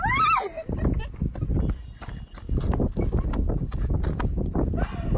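A woman's high excited squeal about half a second in, rising and then falling in pitch, followed by a quick, irregular run of knocks and scuffs.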